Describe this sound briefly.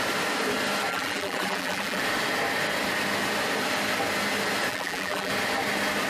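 Steady whoosh of a running fan.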